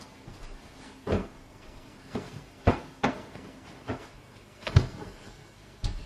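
Bed linen rustling, then a series of about seven light knocks and thumps as beds are made up, the loudest about two-thirds of the way through.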